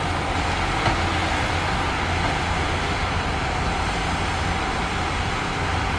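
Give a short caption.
Heavy diesel earthmoving machinery running steadily under work, a constant low engine drone with a broad rushing noise over it.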